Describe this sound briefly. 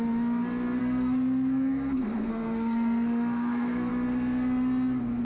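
Peugeot 208 R2 rally car's 1.6-litre four-cylinder engine at full stage pace, heard from inside the cockpit.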